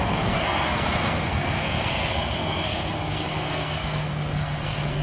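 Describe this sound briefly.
Ryanair Boeing 737-800's CFM56 jet engines running at high power as the airliner rolls along the runway past the listener.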